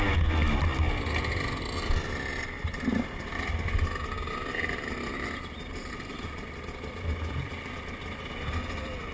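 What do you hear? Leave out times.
Two-stroke 125 cc dirt bike engines running at low revs.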